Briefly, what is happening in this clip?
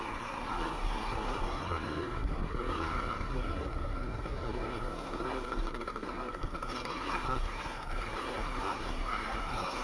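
Small two-stroke moped engine with a non-stock exhaust revving hard, its pitch rising and falling over and over as the throttle opens and closes. Wind rumbles on the microphone underneath.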